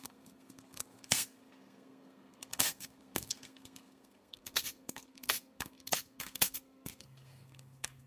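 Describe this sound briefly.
Irregular sharp metallic clinks and clicks, dozens of them spread through the whole stretch: bolts, small metal parts and hand tools knocking and being set down while parts are unbolted from the front of an engine.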